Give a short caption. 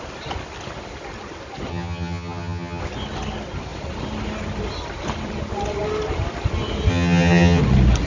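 Wind buffeting the microphone over the distant noise of a wildebeest herd plunging down a bank and crossing a river.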